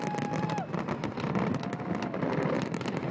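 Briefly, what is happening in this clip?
Fireworks finale: many shells bursting in rapid succession, sharp bangs over a dense crackle.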